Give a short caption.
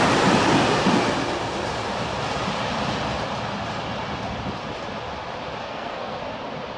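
Freight train of covered hopper wagons passing through at speed on the near track.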